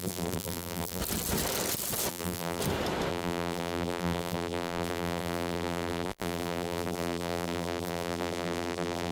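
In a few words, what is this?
plastic bag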